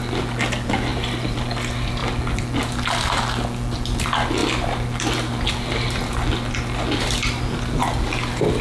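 Two people biting and chewing fried chicken sandwiches: irregular crunches and mouth clicks, with a steady low hum underneath.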